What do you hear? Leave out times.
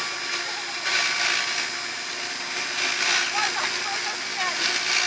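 A motor whirring steadily, with people talking in the background.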